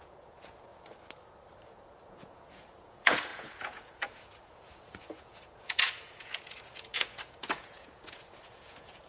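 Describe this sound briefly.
Axe chopping into the branches of a felled dead maple.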